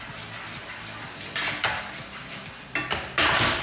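Wooden spoon stirring chopped onions sweating in foaming butter in a cocotte, with a soft sizzle and a few scrapes against the pot. A brief louder burst of noise comes near the end.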